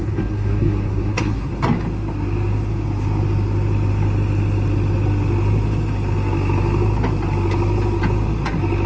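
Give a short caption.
JCB 3DX backhoe loader's four-cylinder diesel engine running steadily while the backhoe arm works, with a few short, sharp knocks.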